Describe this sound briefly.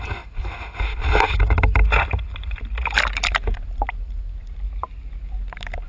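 Water sloshing and splashing around a GoPro on a landing-net handle as the net is swept through the pond and dipped to the surface, with a low rumble and sharp knocks from the handling.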